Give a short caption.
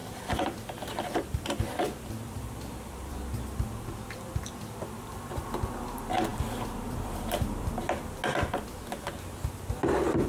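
Scattered knocks and clicks of art supplies being handled on a tabletop as a plastic jug of solvent is lifted and moved.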